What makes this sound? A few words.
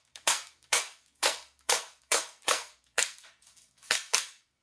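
airsoft pistol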